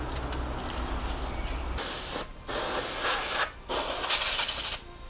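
Canned compressed-air duster sprayed in four short hissing blasts at a graphics card's fans, the first about two seconds in.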